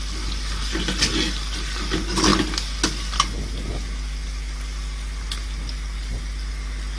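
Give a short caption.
Slotted metal ladle scraping and stirring frying onions, green chillies and herbs in an aluminium kadai, over a steady sizzle of oil.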